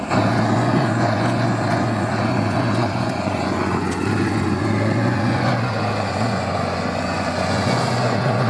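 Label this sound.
gas torch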